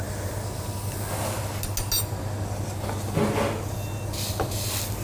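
Light metallic clinks of utensils against pans, a quick cluster of them about two seconds in, over a steady low hum. Near the end comes a brief sizzling hiss from squash slices on the hot grill pan.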